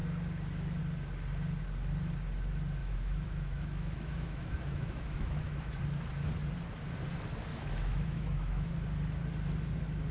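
Vehicle driving on a rough trail: a steady low engine drone with wind buffeting the microphone.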